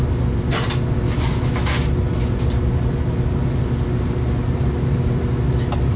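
Steady low hum of commercial kitchen machinery, with a few short clatters of handling about a half and one and a half seconds in and once near the end.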